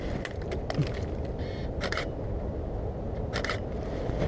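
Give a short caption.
A DSLR's shutter firing several times, mostly as quick double clicks.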